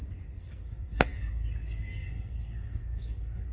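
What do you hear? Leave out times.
Cricket bat striking the ball during net batting practice: a handful of sharp knocks.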